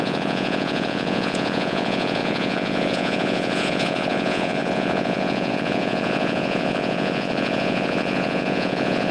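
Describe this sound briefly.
An engine running steadily at idle, an even, unchanging hum.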